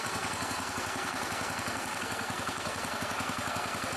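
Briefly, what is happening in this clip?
Yamaha SR400's air-cooled single-cylinder four-stroke engine idling through its exhaust with an even pulse.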